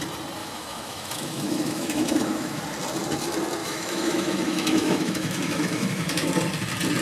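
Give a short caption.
OO9 narrow-gauge model locomotive running around the track with its train.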